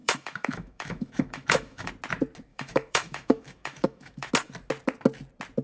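Chef's knife chopping almonds on a wooden cutting board: quick, uneven knocks of the blade striking the board, several a second.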